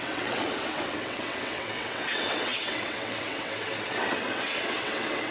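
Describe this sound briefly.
CSX double-stack intermodal freight train's well cars rolling past: a steady rumble of steel wheels on the rails, with a few sharp knocks along the way.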